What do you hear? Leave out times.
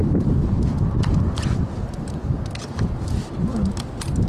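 Scattered clicks and knocks with rustling as a drill bit is handled and fitted; no drill is running.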